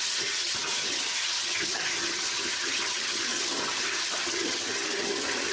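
Ghee sizzling steadily with ginger-garlic paste frying in an aluminium pressure cooker, stirred with a slotted metal spoon.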